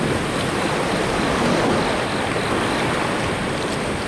Jiayo, Ponso no Tao - sound of the waves
At the beach, sound of the waves
Zoom H2n MS +XY